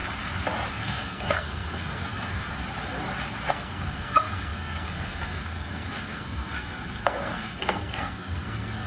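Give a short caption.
Rice and vegetables sizzling in a frying pan on a portable gas stove while being stir-fried, with a plastic spatula scraping and tapping against the pan at irregular intervals.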